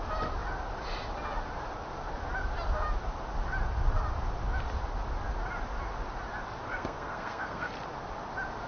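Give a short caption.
A flock of geese honking.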